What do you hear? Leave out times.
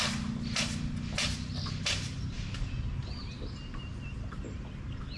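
Outdoor lake ambience.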